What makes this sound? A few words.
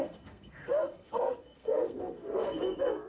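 dog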